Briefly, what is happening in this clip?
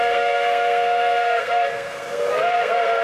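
Steam whistle of the Durango & Silverton's K-36 locomotive #480 blowing a long chord of several notes together.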